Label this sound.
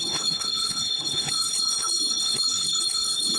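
bell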